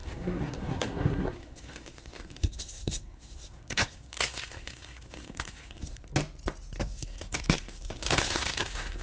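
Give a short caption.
Gym chalk blocks being crushed and crumbled by hand.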